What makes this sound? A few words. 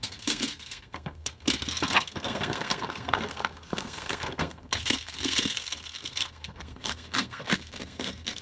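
aluminium foil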